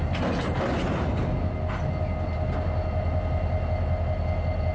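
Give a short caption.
Diesel locomotive and slug unit rolling slowly past with a cut of freight cars.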